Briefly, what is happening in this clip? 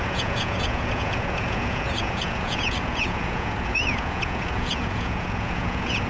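Short, high bird chirps, scattered irregularly throughout, over a steady background hiss.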